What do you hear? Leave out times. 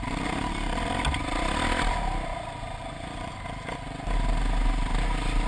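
Dirt bike engine running under changing throttle on a bush trail, its pitch rising and falling as the rider accelerates and backs off, with knocks and rattles as the bike hits bumps and a low wind rumble on the microphone.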